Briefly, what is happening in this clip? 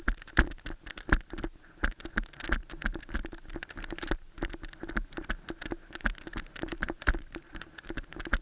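Dense, irregular knocks, scrapes and rustles of a player moving through dry grass and brush, with the body-worn action camera being jostled.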